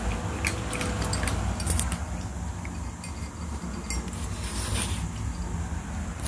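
A cat eating from a stainless steel bowl: faint chewing with scattered light clicks and taps, a few at a time, against a quiet room background.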